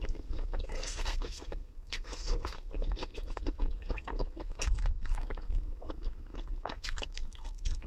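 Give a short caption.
A person biting and chewing crunchy fried food close to the microphone: a steady run of crisp crunches and chewing noises.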